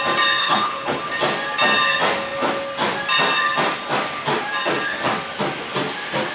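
Steam locomotive working hard, its exhaust chuffing in a fast, steady rhythm, with its steam whistle sounding in several long blasts over it. The sound cuts off suddenly near the end.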